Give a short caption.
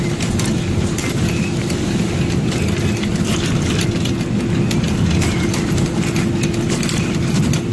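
A truck's engine running steadily on the move, heard from inside the cab: a constant drone with a steady hum and frequent light rattles.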